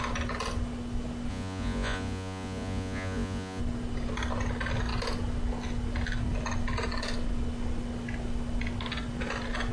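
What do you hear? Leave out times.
Computer keyboard typing in several short bursts of key clicks, typing out a new folder's name, over a faint steady hum.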